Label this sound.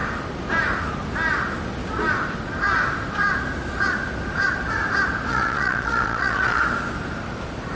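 crow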